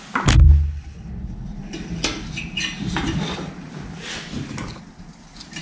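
A single sharp knock about half a second in, then faint small clicks and rustling of hands working on the propane heater's thermocouple wire connection.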